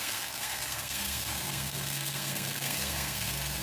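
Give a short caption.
Dosa batter sizzling steadily in hot oil in a deep kadhai.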